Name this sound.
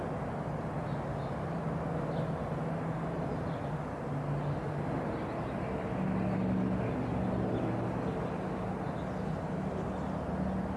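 vehicle engine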